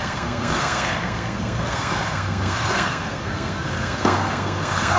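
Heavy, rasping breaths from a man straining through leg press reps, one about every one to two seconds.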